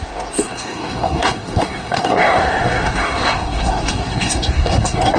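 Twin-loop wire binding and paper pages handled at a We R Memory Keepers Cinch Mini binding machine while the wire is set into the closing slot: a few sharp metal-and-plastic clicks, the loudest about a second in and again near the end, with light paper rustling between them.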